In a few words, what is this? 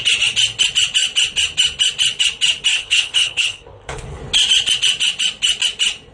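kingfisher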